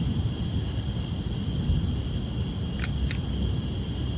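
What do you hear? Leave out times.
Steady high-pitched night insect chorus, the continuous trilling of crickets, over a low constant background noise.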